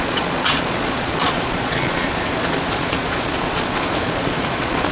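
Chopsticks clicking against a natto pack while scraping the natto out onto a bowl of rice: three light clicks in the first second and a half, then quiet room tone.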